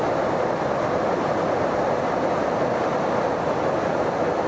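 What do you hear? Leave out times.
Steady drone of engines and rushing air inside an aerial refuelling tanker in flight.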